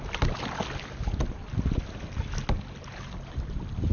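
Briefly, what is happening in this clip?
Kayak paddle strokes and water slapping against the hull of a plastic tandem sit-on-top kayak on the sea, with a low wind rumble on the microphone. Several sharp splashes come at irregular intervals.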